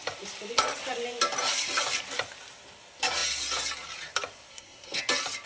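Metal slotted spatula stirring yogurt into frying beef in a stainless steel pot, in irregular scraping strokes with sharp clinks of metal against the pot, over the sizzle of the meat in oil.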